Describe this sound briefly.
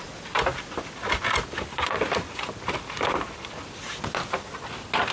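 Irregular knocks and clatter of bamboo poles being handled and struck while a bamboo frame is put together, some knocks coming in quick runs.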